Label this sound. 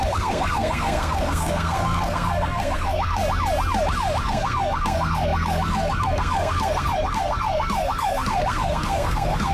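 siren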